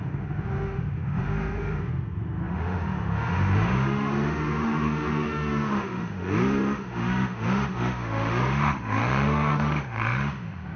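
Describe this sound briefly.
Side-by-side UTV engine revving as it climbs a muddy trail.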